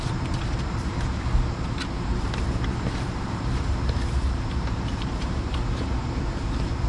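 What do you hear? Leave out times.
A steady low mechanical rumble with a faint hum, broken by a few scattered knocks and rustles.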